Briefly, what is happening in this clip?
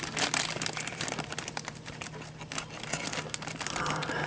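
Plastic bag crinkling and rustling as it is handled.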